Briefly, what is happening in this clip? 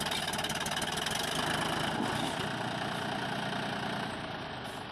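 Mahindra B275 DI tractor's three-cylinder diesel engine working hard under heavy load, hauling a sand-loaded trolley through deep sand.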